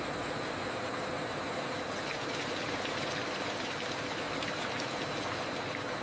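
Steady rush of liquid dye pouring from three pipes into a stainless-steel vat over a continuous machine hum, with a few faint ticks.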